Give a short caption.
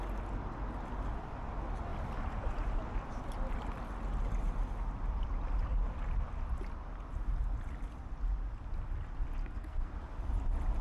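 Kayak paddling: paddle blades dipping and splashing through river water, with a few faint knocks, over a low wind rumble on the microphone.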